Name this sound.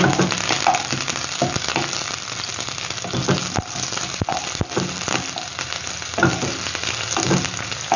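frying onion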